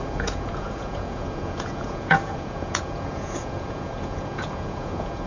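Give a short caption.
Close-up eating sounds: quiet chewing of dry roti with a few sharp mouth and tableware clicks spread through.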